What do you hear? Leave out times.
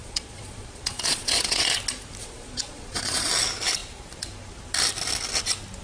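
Y-shaped vegetable peeler shaving curls off a hard bar of soap: a run of short, mostly high-pitched scraping strokes at an uneven pace.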